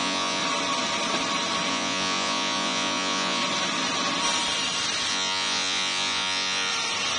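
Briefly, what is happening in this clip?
Sawmill band saw running and cutting lengthwise through a small-leaf acacia log, a loud, steady machine noise throughout.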